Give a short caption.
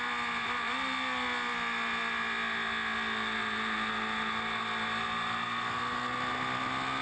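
Aprilia Tuono Factory's engine heard onboard at track speed, its pitch climbing and falling with the throttle and dipping sharply several times at gear changes, over steady wind rush.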